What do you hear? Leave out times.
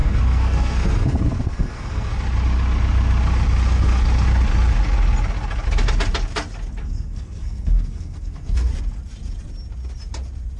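1939 Piper J-3 Cub's engine running as the plane taxis, heard from inside the cabin.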